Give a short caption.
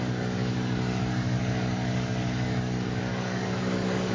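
Wood chipper's Honda two-cylinder four-stroke gas engine running at raised throttle while the chipper disc spins up to speed.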